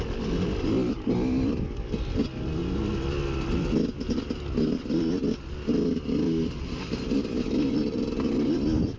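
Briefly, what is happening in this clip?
Dirt bike engine ridden hard, its revs climbing and dropping again and again as the throttle opens and closes, with rattles from the rough ground.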